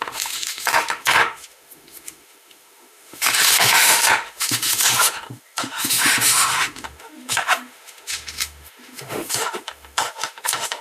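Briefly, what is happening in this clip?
Hands handling a plastic surprise-egg capsule, its paper sheets and the small plastic toy inside: scattered clicks and taps of plastic.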